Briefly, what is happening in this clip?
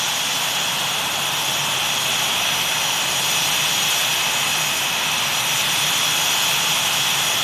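F/A-18 Hornet's twin turbofan engines idling on the ground: a steady high whine over a low rumble.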